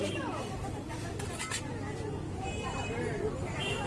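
Busy street ambience: overlapping background voices over a steady low hum, with a few sharp clicks near the start and about one and a half seconds in.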